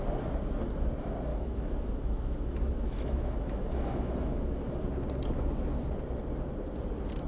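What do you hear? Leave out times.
Car driving on a snow-covered road, heard from inside the cabin: a steady low engine and road rumble.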